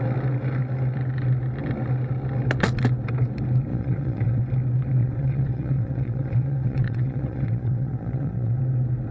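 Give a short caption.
Steady wind and road rumble on a camera mounted to a moving bicycle.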